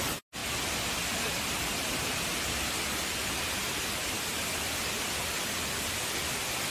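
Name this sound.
waterfall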